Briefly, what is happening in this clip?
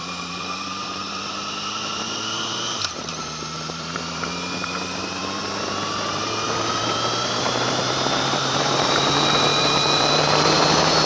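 Sport motorcycle engine heard close up.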